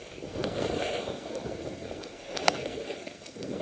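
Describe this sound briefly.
Skis scraping and hissing over snow through a run of linked turns.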